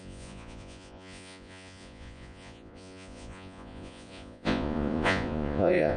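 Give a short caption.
Sanding block wrapped in 120-grit paper rubbed back and forth by hand over body filler on a car panel, feathering the filler edges, heard as faint repeated scraping strokes.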